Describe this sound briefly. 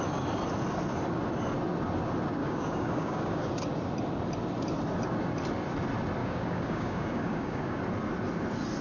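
Steady road noise of a car driving along, heard from inside the cabin: an even rumble of tyres and engine with no changes, and a few faint light ticks.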